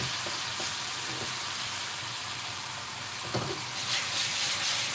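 Turkey strips and vegetables sizzling steadily in a hot wok over a gas flame. In the second half the food is stirred and tossed in quick strokes, several a second.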